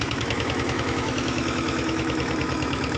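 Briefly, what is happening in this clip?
Eicher 242 tractor's two-cylinder diesel engine running steadily with a rapid, even firing beat as the tractor works through deep sand towing a loaded trolley.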